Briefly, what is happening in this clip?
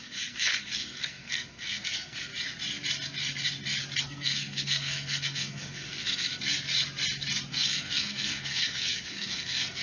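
Hand wire brush scrubbing the char off Lichtenberg burn marks on a wooden board in quick back-and-forth strokes.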